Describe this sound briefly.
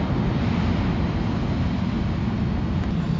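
New York City subway train rumbling through the tunnel, a steady low rumble that slowly fades.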